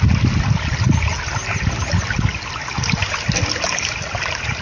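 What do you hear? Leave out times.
Water trickling into a shallow muddy pool.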